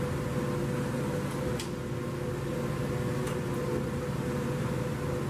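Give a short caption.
Motch twin-spindle CNC vertical turret lathe running with a steady, pitched machine hum, with a few light clicks scattered through it.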